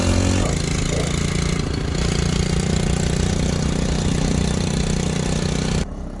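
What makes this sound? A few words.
motorcycle engine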